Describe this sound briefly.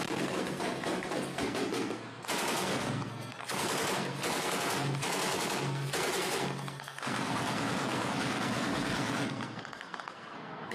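Sustained automatic-weapon fire in long, near-continuous bursts broken by short gaps.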